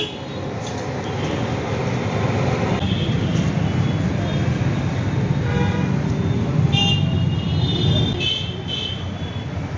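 Steady street traffic noise, with short high-pitched toots near the start and again about two-thirds of the way through.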